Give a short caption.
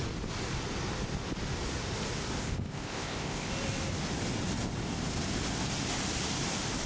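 Ocean surf breaking and washing over a rocky shoreline, a steady rush of water, with wind buffeting the microphone.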